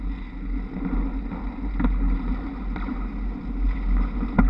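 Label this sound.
trolleybus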